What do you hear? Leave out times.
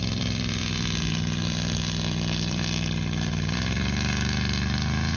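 An old Class C motorhome's engine working hard under heavy load as it drags a log heavy enough to plow a path through the grass.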